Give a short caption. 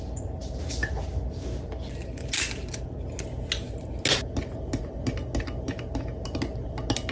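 Clear plastic spoon clicking and scraping against a glass measuring cup while stirring thick yogurt dressing.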